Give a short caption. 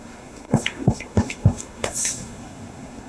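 Thick cake batter pouring from a glass bowl into a paper-lined stainless steel loaf tin.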